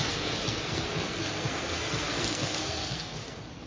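Mercedes police vans driving past: a steady rush of engine and tyre noise that fades away about three seconds in.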